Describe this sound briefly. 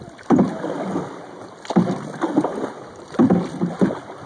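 Canoe paddles stroking through the water.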